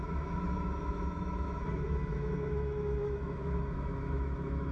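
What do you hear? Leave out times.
Locost (Lotus Seven-style) race car engine at racing speed, heard from inside the open cockpit.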